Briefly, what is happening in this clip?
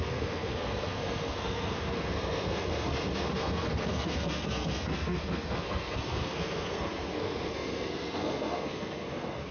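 Passenger express coaches rolling slowly past.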